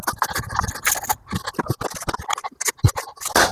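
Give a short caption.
Small clicks and scrapes of a screwdriver and loose screws on a plastic battery case.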